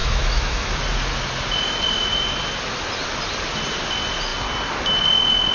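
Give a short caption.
Steady rush of a waterfall, with a thin high ringing tone coming and going over it.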